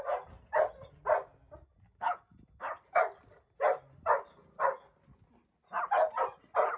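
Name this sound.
dog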